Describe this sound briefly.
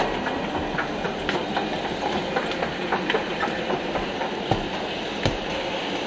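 Metro station escalator running with a steady clattering rumble and scattered sharp clicks and knocks.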